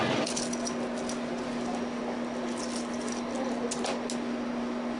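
Loud street crowd noise that cuts off about half a second in, then a quiet room with a steady low hum and scattered light clicks and taps of small toiletry containers being picked up and handled.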